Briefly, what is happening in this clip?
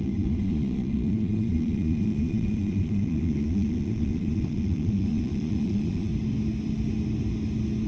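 Boeing 737-800's CFM56 turbofan engine heard from inside the cabin on final approach: a steady low rumble and hum with a high fan whine.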